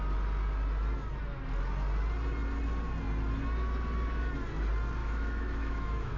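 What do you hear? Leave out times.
Farm tractor's diesel engine running, heard from inside the cab.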